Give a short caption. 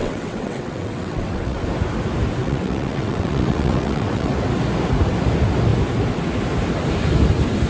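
Sea waves breaking and washing in among rocks on a sandy shore.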